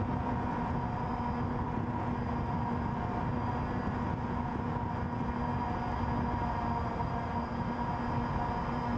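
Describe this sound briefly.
DJI Phantom FC40 quadcopter's four electric motors and propellers whining, heard from the drone's own camera as it climbs.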